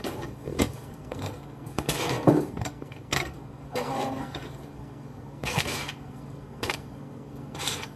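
Kitchenware being handled: a string of knocks and clinks of dishes and utensils, the loudest about two seconds in, over a steady low hum.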